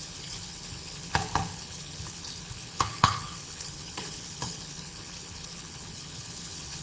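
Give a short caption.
Chopped onions and cumin seeds sizzling steadily in hot oil in a frying pan, being cooked until transparent. A steel spoon stirs them.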